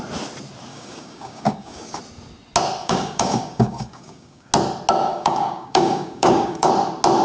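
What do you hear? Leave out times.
Handling and scraping of a plastic splash shield.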